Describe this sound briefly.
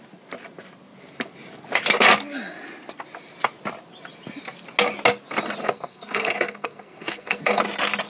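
Stunt scooter clattering on paving: irregular sharp knocks from the deck and wheels, with a few short stretches of rolling or scraping.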